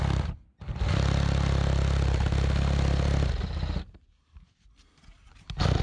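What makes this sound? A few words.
power saw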